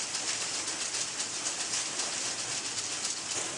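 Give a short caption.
Dense, steady rattling of many small lighter parts shaken on vibrating loading trays, which settle the parts into the holes of perforated plates.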